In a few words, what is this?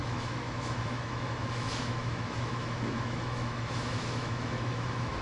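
impact driver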